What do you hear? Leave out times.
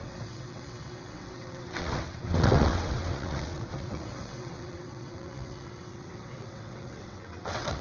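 Caterpillar tracked excavator engine running steadily while its bucket tears into a wood-frame cabin.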